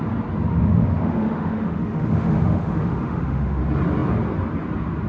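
Honda CB125F's air-cooled 125cc single-cylinder engine idling steadily.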